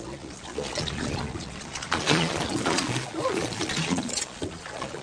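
Water lapping and slapping irregularly against the hull of a small fishing boat rocking on the open-ocean swell.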